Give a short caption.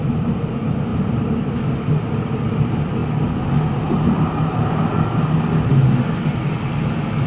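Interior running noise of a Hannover TW6000 light-rail car under way: a steady low rumble of wheels on rails. A faint whine rises and falls in pitch a few times.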